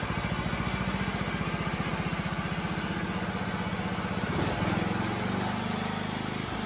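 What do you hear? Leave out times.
Briggs & Stratton 11 hp engine of a John Deere 111 lawn tractor running steadily, now smooth with a new fuel filter and fuel lines where before it would not idle.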